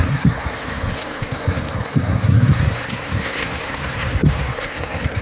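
Wind buffeting the microphone in uneven gusts, with scattered light clicks and crunches of creek-bed cobbles shifting underfoot, busiest around the middle and with one sharper click near the end.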